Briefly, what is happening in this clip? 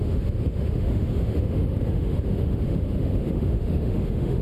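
Motorcycle engine under way over heavy, steady wind and road noise.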